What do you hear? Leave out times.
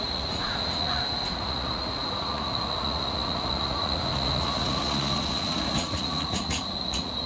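Portland Streetcar #6 arriving at a stop: a steady high-pitched wheel squeal from the wheels on the rails over the car's low rumble.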